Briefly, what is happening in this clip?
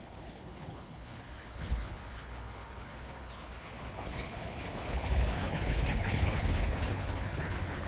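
A large motor vehicle with a low engine drone passing by.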